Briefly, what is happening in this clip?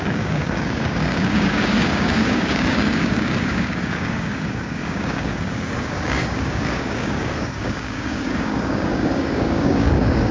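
Dirt bike engines running and revving as riders pass along a trail, the engine note swelling and falling away a couple of times, with wind noise on the microphone.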